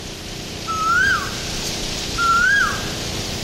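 A bird calling twice, about a second and a half apart. Each call is a short, faint whistle that rises and then drops.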